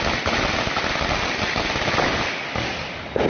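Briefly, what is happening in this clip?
A long string of firecrackers going off in a rapid, continuous crackle of bangs.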